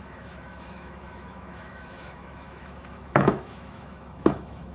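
Two sharp knocks on wood about a second apart, the first a quick double: a plastic grooming brush being set down on a wooden tabletop.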